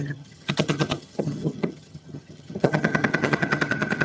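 A rapid series of sharp mechanical taps: short clusters in the first couple of seconds, then a fast, even run of about a dozen or more a second with a steady whine under it near the end.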